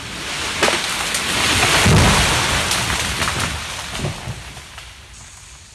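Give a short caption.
A large hardwood tree being felled: a rapid run of sharp cracks as the wood fibres of the hinge tear while it tips.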